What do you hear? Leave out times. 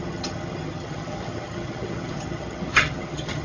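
Kitchen tongs clicking against a black enamel pan and a ceramic plate as meat rolls are lifted and set down: about seven sharp clicks at uneven intervals.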